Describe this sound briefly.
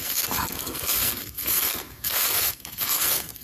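Raffia yarn rustling and crinkling in a series of short swishes as a raffia cord is drawn through the holes of a crocheted raffia pot cover.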